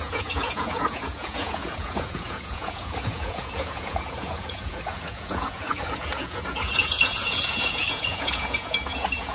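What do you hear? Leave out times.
Labrador retrievers playing and wrestling in a shallow creek, making dog vocal sounds while splashing in the water.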